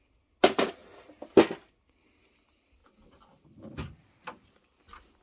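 Hard plastic knocks and clicks from an HP PageWide E776 printer being opened up: two sharp knocks about a second apart, then quieter clicks and a softer sliding sound as the right side cover's latch is pulled and the cover swings open.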